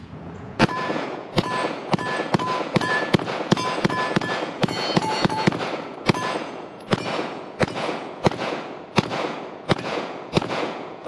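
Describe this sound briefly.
A Springfield Prodigy DS 9mm 2011 pistol firing a long string of about two dozen shots from a 26-round magazine.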